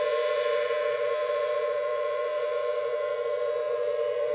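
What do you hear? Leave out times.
Federal Signal Thunderbolt 1000T siren with a 4/5-port rotor sounding its slow attack signal.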